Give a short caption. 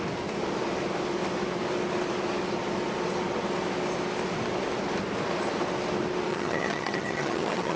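Steady drone of a passenger ferry under way, heard inside its cabin.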